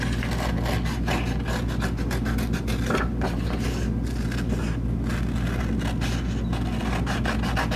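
Scissors cutting through a sheet of paper in short, irregular snips, with the paper rustling and rubbing as it is turned.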